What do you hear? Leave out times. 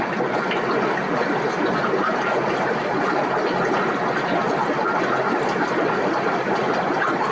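Aquarium sponge filters bubbling, with water trickling steadily and faint small pops.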